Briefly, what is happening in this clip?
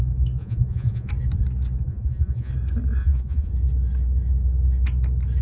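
Small clicks and light scraping of a replacement shift solenoid and its plastic plug being handled and seated in an automatic transmission's valve body, over a steady low rumble.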